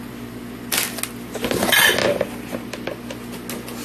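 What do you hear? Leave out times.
Dishes and cutlery clinking and clattering in a few separate knocks.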